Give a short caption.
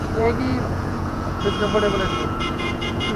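A motorcycle engine idling steadily under traffic noise.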